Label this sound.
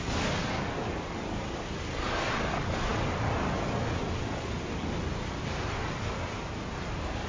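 storm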